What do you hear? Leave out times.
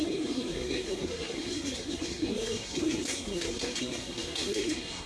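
A flock of pouter pigeons cooing continuously in low, overlapping warbles.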